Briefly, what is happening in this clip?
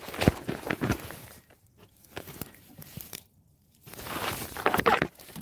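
Footsteps through tall grass and dry weeds, with rustling and crackling of stalks close to the microphone.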